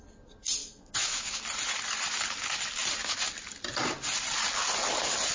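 Plastic poly mailer bag being torn open by hand, the thin plastic crinkling and crackling as it is pulled apart. The sound starts about half a second in, and there is one louder, sharper noise about three and a half seconds in.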